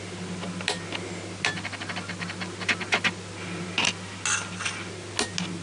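Lock-picking tools working a brass Securit euro-profile double cylinder lock held in a vise: a string of sharp metallic clicks and taps, a quick run of fine ticks after about a second and a half, and a short scrape, over a faint low hum.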